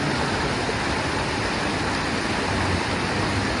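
Mountain stream rushing over rocks, a steady rush of water.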